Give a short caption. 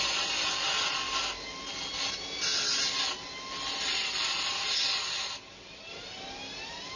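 Parkside double bench grinder's grinding wheel grinding the tip of a steel nail in about eight short passes, a harsh rasping hiss each time the metal touches the wheel.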